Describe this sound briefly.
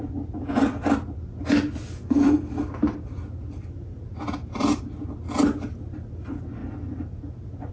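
Sharp pointed fabric scissors snipping through cotton fused to midweight interfacing, cutting the square corners out of a fabric panel. It is an irregular run of short, crisp snips and clicks.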